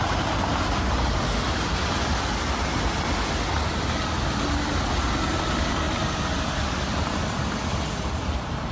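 Steady city street traffic noise from passing cars and other road vehicles.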